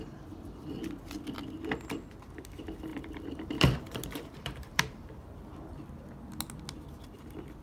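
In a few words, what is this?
screwdriver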